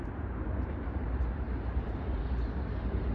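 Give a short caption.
Seoul Subway Line 2 new-model electric train running over an elevated viaduct: a steady rumble of wheels on rail, its hiss reaching higher as the train draws nearer.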